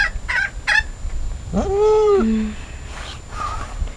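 A few short high chirps, then one held animal call about two seconds in that rises sharply, holds a steady note and drops to a lower pitch at its end.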